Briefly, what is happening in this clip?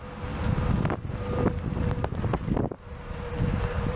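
Wind buffeting the microphone over a steady engine rumble, most likely the Ford F350's 6.7-litre turbo-diesel V8 idling, with a faint steady whine.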